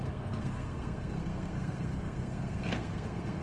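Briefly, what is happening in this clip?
Yamaha 70 hp four-stroke outboard idling: a quiet, steady low hum. A few faint ticks come through over it.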